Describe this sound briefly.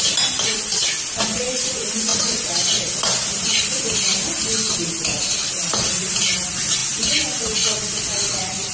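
Chopped vegetables sizzling in a wok while a metal spatula stirs them, with a steady sizzle and irregular clicks and scrapes of the spatula against the pan.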